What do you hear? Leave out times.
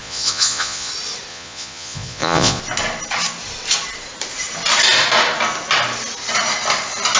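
Metal parts of an old Victorian doorbell being handled: the bell and its coiled spring strip clink, knock and rattle at irregular moments, a few strikes leaving a short faint ring.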